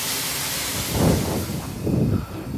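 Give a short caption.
A few knocks as an actor falls and scrambles on the floor.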